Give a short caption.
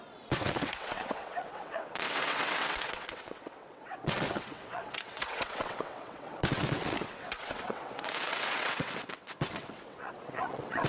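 Aerial firework shells bursting.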